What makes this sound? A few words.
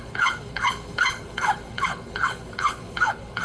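file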